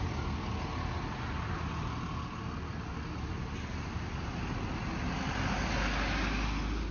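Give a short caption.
Steady engine rumble and road traffic noise heard from a vehicle moving through traffic, with trucks and cars passing.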